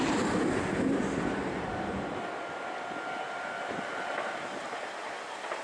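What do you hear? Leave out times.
Japanese level-crossing warning bell ringing a steady repeating two-tone chime.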